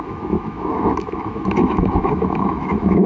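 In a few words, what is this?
speargun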